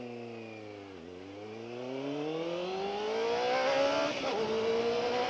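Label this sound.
motorcycle engine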